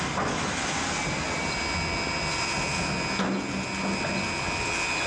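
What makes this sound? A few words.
gantry crane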